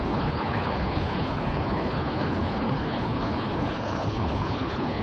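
Steady drone of road traffic on the elevated motorway overhead, an even rumble that neither rises nor falls.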